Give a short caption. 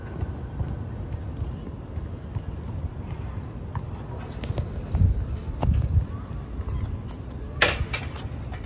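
Footsteps of a person walking on a paved path, with rustle from a hand-held phone.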